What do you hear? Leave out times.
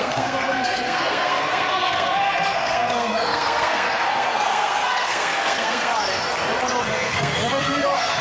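Live futsal match sound in a sports hall: the ball being kicked and bouncing on the floor in frequent short thuds, with players and spectators calling out throughout.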